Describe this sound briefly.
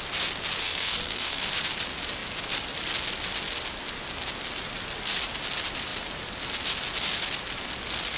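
Rain falling on an outdoor nest camera's microphone: a loud, steady hiss that brightens and dims unevenly from moment to moment.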